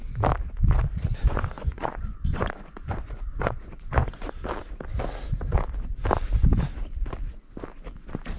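Footsteps of a person walking on packed snow and ice, about two steps a second.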